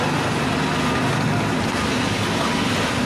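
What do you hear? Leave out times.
Steady low background hum and noise.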